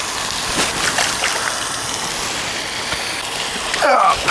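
Wind buffeting the microphone over a steady outdoor hiss, with a few light clicks in the first couple of seconds. About four seconds in comes a short voiced exclamation whose pitch slides downward.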